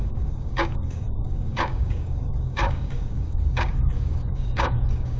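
Clock ticking steadily, about once a second, over a low steady hum.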